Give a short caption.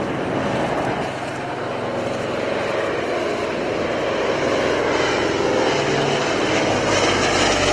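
Lockheed Super Constellation's four Curtiss-Wright R-3350 18-cylinder radial engines and propellers droning steadily in a flyby.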